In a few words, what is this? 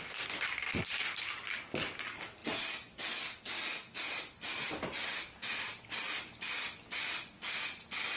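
spray can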